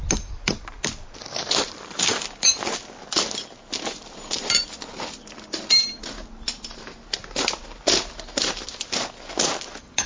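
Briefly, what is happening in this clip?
Tent fabric rustling.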